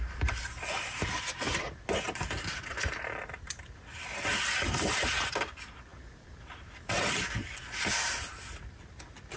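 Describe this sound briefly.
Sketchbook pages being turned and pressed flat by hand: repeated papery swishes and rustles.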